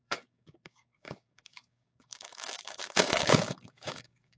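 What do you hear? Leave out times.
Hockey trading cards and their plastic packaging being handled: scattered light clicks and taps.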